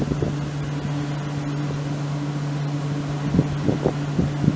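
Steady low hum in two tones from the Adwen 8 MW prototype wind turbine, heard at the foot of its tower, with wind rumbling on the microphone. A few short knocks of wind buffeting come near the end.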